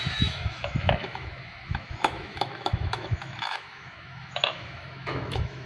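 Metal clicks and clinks of a long-handled wrench working the bolts of a motorcycle cylinder head, as the head is opened to get at the camshaft.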